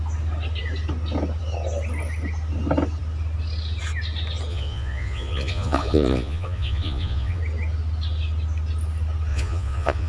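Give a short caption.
Many birds chirping and calling from the trees, over a steady low hum, with a few sharp knocks.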